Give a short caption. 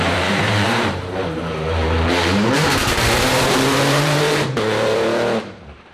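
Rally car engines revving and accelerating hard, their pitch rising and falling again and again through the gears.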